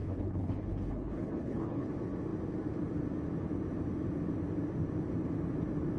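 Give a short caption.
Car driving along a country road and into a village: steady engine and tyre rumble, with a few faint clicks.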